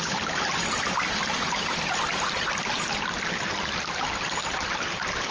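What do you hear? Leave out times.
Shallow woodland stream running over a moss-covered rocky bed, with small splashes and trickles.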